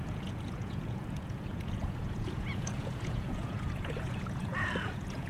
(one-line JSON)
{"title": "Tallinn, Kopli, sea", "date": "2011-04-17 12:55:00", "description": "seaside, closed harbour area starts here, sounds of harbou in background", "latitude": "59.46", "longitude": "24.67", "altitude": "9", "timezone": "Europe/Tallinn"}